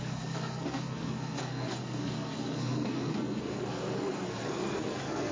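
A train running slowly along jointed track, heard from on board: a steady low hum with a few irregular wheel clicks as it crosses rail joints and pointwork.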